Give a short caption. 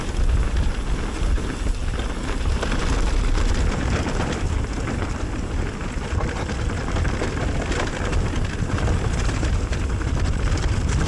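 Mountain bike riding down a dirt trail: a continuous rumble of tyres and rattling bike, with scattered clicks and knocks from the ground, and wind buffeting the action camera's microphone.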